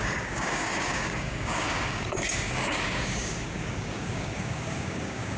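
Hand tools and sockets clinking and shifting in a metal tool-chest drawer, with one sharp metallic clink just before two and a half seconds in, over a steady low workshop hum.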